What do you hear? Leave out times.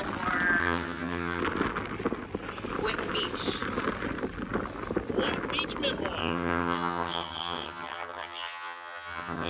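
A man and a woman talking over a steady rushing of wind on the microphone.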